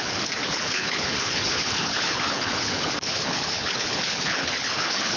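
Hail and rain falling on a grass lawn: a dense, steady patter of countless small impacts.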